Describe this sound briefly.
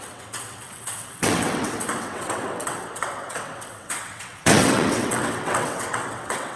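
Table tennis ball clicking off the paddle and bouncing on the table, one serve after another.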